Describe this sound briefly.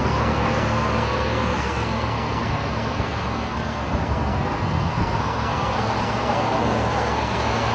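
Steady outdoor drone of engines and road traffic, with a constant low hum underneath.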